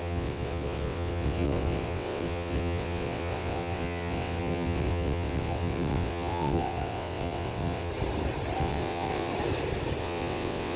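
Beach ambience: steady surf and wind buffeting the microphone, with faint distant voices calling from about three and a half seconds in.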